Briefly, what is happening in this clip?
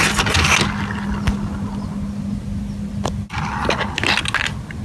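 Clear plastic boxes of .22 WMR cartridges being handled: several short bouts of rattling and clicking.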